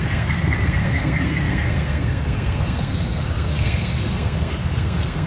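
Outdoor background noise: a steady low rumble with faint high animal calls over it, a thin steady tone in the first two seconds, then two short downward-gliding calls, one about four seconds in and one near the end.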